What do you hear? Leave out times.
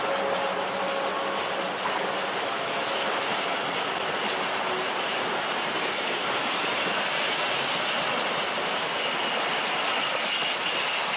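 A train of the Bière–Apples–Morges railway running along the track: a steady noisy rumble of wheels on rail.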